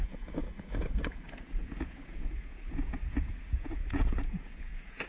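Wind rumbling on the microphone and sea water washing against rocks, with scattered light knocks and clicks.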